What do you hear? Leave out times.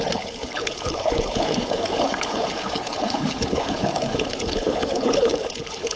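Underwater water noise recorded by a snorkeler's camera: a rushing wash full of small crackles and clicks, under a steady hum.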